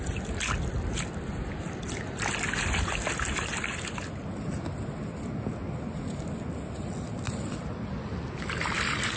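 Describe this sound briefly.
Hands pulling wild greens out of wet, muddy paddy soil: three bursts of rustling and wet squelching, with a few sharp clicks between them.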